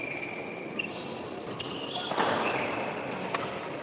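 Badminton rally: several sharp racket strikes on the shuttlecock and high squeaks of court shoes on the court floor, over crowd noise that swells about halfway through.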